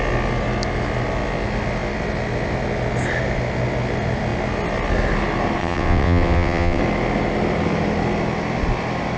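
Carrier Comfort Series heat pump outdoor units running in heat mode with their coils frosted over: a steady scroll-compressor hum under the whoosh of the condenser fans. A few low thuds about five and a half seconds in.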